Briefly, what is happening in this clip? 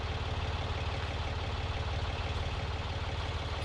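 A heavy diesel engine idling steadily.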